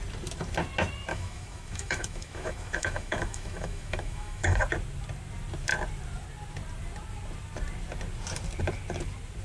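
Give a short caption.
Scattered light clicks, taps and rubbing from a plastic fuel level sender unit and its rubber hose being handled and worked into a car's fuel tank opening.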